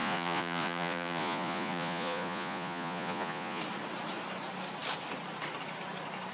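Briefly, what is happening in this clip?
Steady, rushing outdoor background noise that slowly fades, with a few faint clicks.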